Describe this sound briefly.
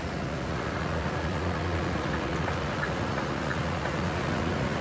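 Engine and road noise of a heavy vehicle driving along, heard from inside its cab, with a steady low drone.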